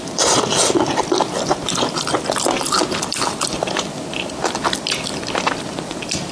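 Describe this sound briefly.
Close-miked mouth sounds of eating spicy snail noodles and chicken feet: steady wet chewing and crunching with many small clicks, broken by about five louder slurps spread through.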